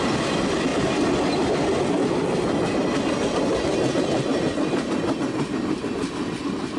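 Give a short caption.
Amtrak passenger train cars rolling past close by, a steady rumble with wheels clicking over the rail joints.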